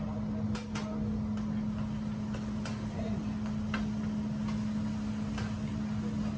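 Metal hibachi spatula clacking and scraping on a hot steel griddle as food is turned, with several sharp, irregularly spaced clacks over a steady hiss of frying and a low steady hum.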